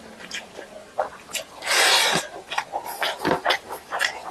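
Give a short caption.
Close-up eating of curry-soaked rice by hand: wet chewing and lip smacks, many short sharp clicks.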